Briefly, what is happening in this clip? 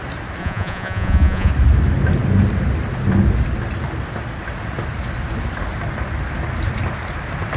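Steady rain falling.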